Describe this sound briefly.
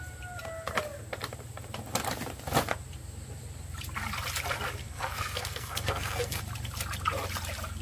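Water splashing and sloshing in a plastic basin as hands scrub and rinse a puppy in soapy water, with scattered short splashes and trickles.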